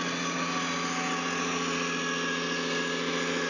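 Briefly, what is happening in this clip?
Radio-controlled scale model eight-wheel dump truck driving slowly, giving a steady engine-like drone made of several held tones.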